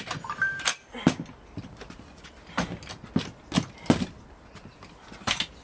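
Telescopic aluminium ladder being extended section by section, its metal sections clacking as each one slides up and locks: about ten sharp clacks at irregular intervals.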